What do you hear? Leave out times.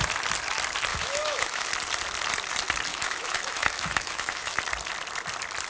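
Audience applauding: a steady patter of many hands clapping.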